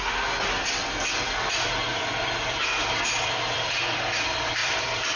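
Metal fabrication shop noise: sharp metal-on-metal knocks and hammer strikes, irregular at first and then about two a second, over a steady low machine hum.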